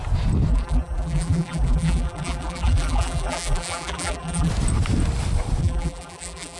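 Dogs playing and tussling in long grass: rustling, scuffling and irregular thudding footfalls.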